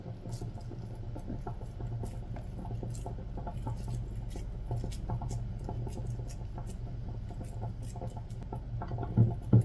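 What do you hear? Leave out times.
Hands squishing and patting a raw minced-meat mixture, shaping köfte patties by hand: soft wet pats and small sticky clicks.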